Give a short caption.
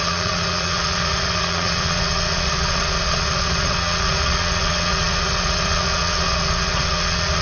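Tormach 440 CNC mill running steadily, its spindle turning a small cutter in a hole in an aluminium plate, with a constant whine and hiss.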